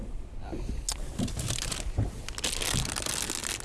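A clear plastic tackle bag crinkling as it is handled, loudest about two and a half to three and a half seconds in, over a low rumble of wind on the microphone.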